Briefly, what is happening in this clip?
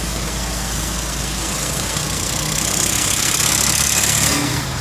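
Diesel engine of a pneumatic-tyred road roller running steadily while it compacts fresh asphalt.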